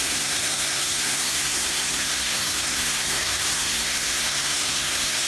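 Agathi keerai greens sizzling in oil in a kadai: a steady frying hiss, with a short knock at the very end.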